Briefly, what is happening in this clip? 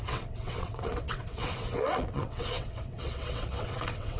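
Zipper on a headphone carrying case being pulled around the case, with the case and headphones rubbing and being handled.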